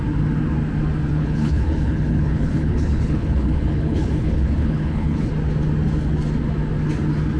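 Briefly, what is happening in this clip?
Steady low mechanical hum of running kitchen machinery.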